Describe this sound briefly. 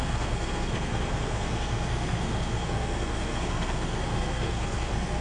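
Peterbilt semi truck's diesel engine idling steadily, heard from inside the cab.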